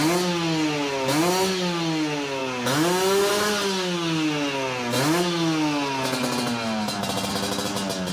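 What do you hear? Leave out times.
Yamaha 125 cc motorcycle engine breathing through an aftermarket stainless exhaust.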